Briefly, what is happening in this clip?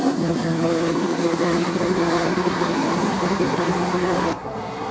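A diesel multiple unit passing close by, its engines droning steadily.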